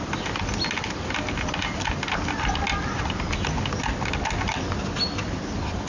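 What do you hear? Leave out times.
Small screwdriver driving a screw into a quadcopter's plastic landing-gear mount by hand.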